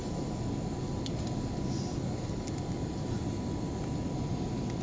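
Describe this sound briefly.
Steady cabin noise of an Airbus A330-200 airliner on approach, heard from a window seat by the wing: a constant low rush of engines and airflow with a thin, steady high tone running through it.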